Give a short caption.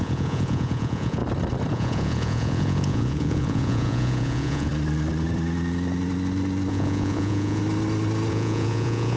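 Street motorcycle's engine running at a steady pace while riding.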